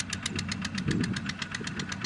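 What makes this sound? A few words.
power tiller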